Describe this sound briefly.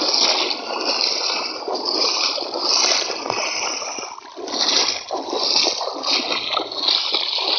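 People wading barefoot through shallow river water, their feet splashing with each step in an uneven run of splashes.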